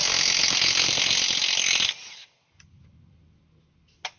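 Keyang cordless high-torque impact wrench hammering a 41 mm truck wheel nut loose, with a dense rattle that cuts off sharply about two seconds in. Two short light clicks follow near the end.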